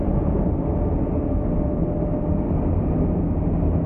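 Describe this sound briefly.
Running sound heard aboard a JR West 201 series chopper-controlled electric train, motor car MoHa 200-247: a steady rumble of wheels on rail under a motor hum whose tones come and go, with occasional rail-joint clicks.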